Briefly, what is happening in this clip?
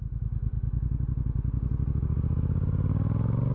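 Yamaha XSR700's parallel-twin engine accelerating.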